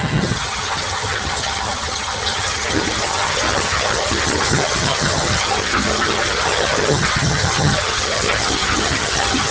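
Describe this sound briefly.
Stormwater running down into a street drain beneath a cast-iron grate, a steady rush of falling water.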